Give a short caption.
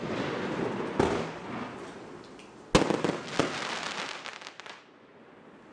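Ardi Mad Fire Box 100-shot, 30 mm fireworks cake firing.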